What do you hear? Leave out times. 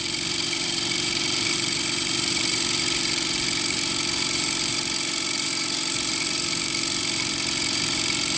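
Mamod Centurion 1313C model traction engine running on live steam: its double-acting cylinder working steadily with a continuous hiss of steam.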